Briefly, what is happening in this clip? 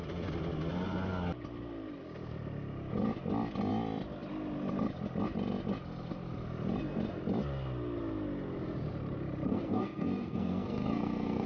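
Two-stroke dirt bike engine being ridden hard, revving up and down over and over as the throttle is opened and closed.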